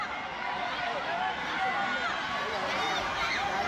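Many spectators' and coaches' voices shouting over one another in a large hall, a steady din of overlapping calls with no single voice standing out.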